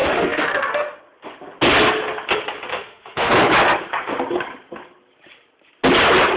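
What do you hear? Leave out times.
Furniture, a wardrobe, being smashed apart.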